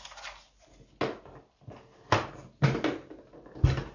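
Four short, hard plastic knocks and clicks, spaced unevenly, as a canister vacuum cleaner's floor nozzle is pushed and clicked into its storage holder on the back of the vacuum body.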